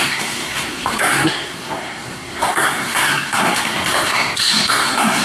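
Table tennis rally: the celluloid ball clicks sharply off the rubber-faced bats and the table in quick, irregular succession.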